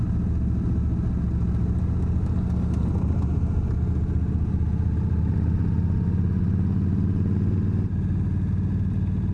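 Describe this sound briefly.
Yamaha V Star 1300's V-twin engine running steadily under way, heard from the rider's seat.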